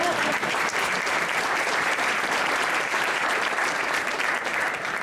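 Audience applauding: a steady mass of clapping hands that begins to die away at the very end.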